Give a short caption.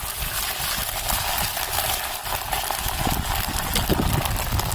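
Beaten egg with chopped onion and green chilli frying on a hot black iron griddle (tawa), just poured on and sizzling steadily.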